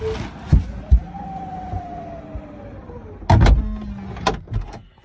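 A Tesla Model X's powered door closing: a couple of knocks, then an electric motor whine that rises and slowly falls, a heavy thump as the door shuts about three seconds in, and a short lower whir with a few clicks after it.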